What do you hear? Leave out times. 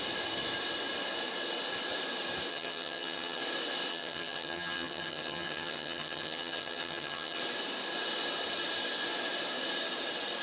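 Steady hiss of steam from BR Standard Class 5 4-6-0 steam locomotive No 73082 Camelot standing at the platform, even and unbroken throughout.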